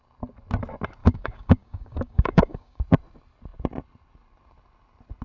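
Irregular sharp taps and knocks of raindrops striking the camera and its microphone in heavy rain, thickest between about a half and four seconds in, with a few weaker taps near the end, over a faint rain hiss.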